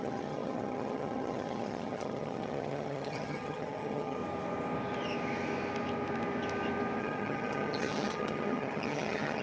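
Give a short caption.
A CLAAS Lexion 7500 combine running, heard from inside the cab: a steady machine hum with several held tones.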